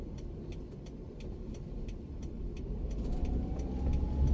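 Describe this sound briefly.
Daihatsu Terios driving, heard from inside the cabin: a steady rumble of engine and tyres on the road.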